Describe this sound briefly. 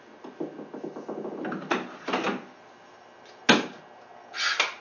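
Bar clamps being released and taken off a glued wooden chair.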